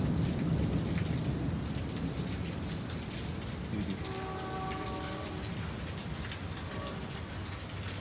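Heavy rain pouring down, with a low rumble of thunder through the first few seconds. A brief steady tone with overtones sounds about four seconds in.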